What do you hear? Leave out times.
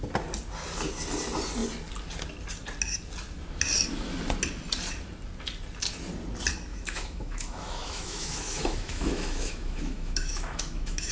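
Metal forks clinking and scraping against ceramic plates while noodles are eaten, in many short, irregular clicks.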